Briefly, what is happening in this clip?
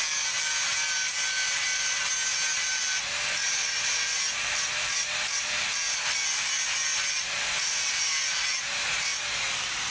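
Electric angle grinder grinding a steel padding plate: a loud, steady grinding hiss over the motor's whine that starts abruptly.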